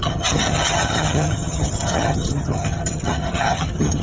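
A spatula scraping and pushing a grilled cheese sandwich across a nonstick frying pan, in several irregular strokes.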